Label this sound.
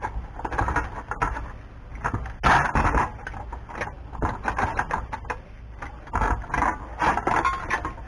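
scrap metal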